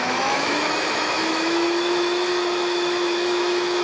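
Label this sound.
blender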